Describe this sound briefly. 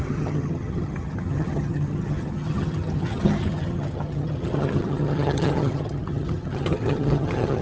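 Toyota Land Cruiser's 5.7-litre V8 working at crawling speed up a rocky trail, with tyres crunching over stones and wind on the microphone. The rumble slowly fades as the vehicle climbs away.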